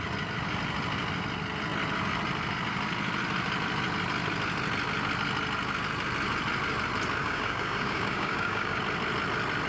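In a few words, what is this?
diesel engine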